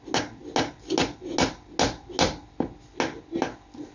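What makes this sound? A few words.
bowl stirring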